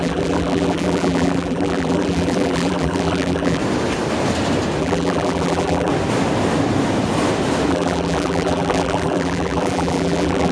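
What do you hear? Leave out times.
Freight train of autorack cars rolling past: steel wheels running on the rails in a steady rumble, with irregular clicking.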